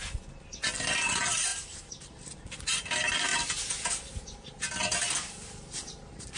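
Metal rake dragged through dry leaves over concrete paving, the tines scraping and clinking on the pavement. About five strokes roughly two seconds apart, the last ones weaker.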